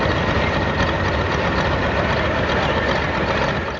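John Deere hot farm pulling tractor's 466 cubic-inch diesel engine idling steadily and loud, with a constant high whine over it; the sound cuts off just before the end.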